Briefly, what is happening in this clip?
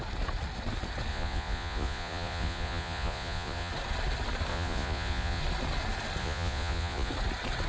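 Loud, steady rush of storm wind on the microphone, with no clear pitched sound in it.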